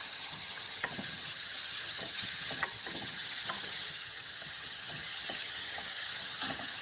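Ground pork and green peppers sizzling steadily in hot oil in a nonstick wok-style pan, with a few short taps and scrapes of a wooden spatula as the food is stirred.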